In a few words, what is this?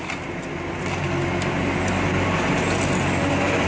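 vehicle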